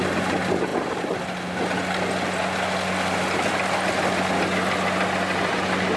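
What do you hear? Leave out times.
Kubota DC-70 Plus rice combine harvester working under load as it cuts and threshes rice: a steady diesel engine drone under the rushing whir of its cutter and threshing machinery.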